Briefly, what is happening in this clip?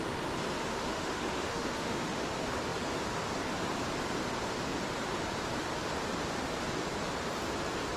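Steady rush of a fast river running through whitewater rapids.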